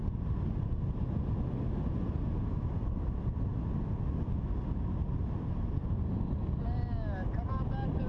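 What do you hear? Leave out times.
Steady, loud wind noise buffeting the microphone of a camera flying under a paraglider.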